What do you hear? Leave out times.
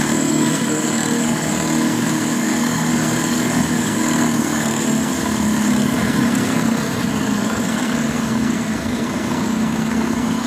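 Cotton candy machine running, its motor spinning the head at a steady speed with a loud, even mechanical drone.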